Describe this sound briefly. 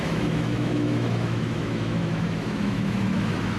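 Steady road traffic noise, engines running with a low hum that swells a little at times.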